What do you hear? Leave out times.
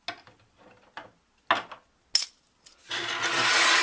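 Rusty steel calendar plates being dropped one by one into a clear plastic tub of citric-acid rust-removal solution. They make a series of sharp clinks and knocks against each other and the tub.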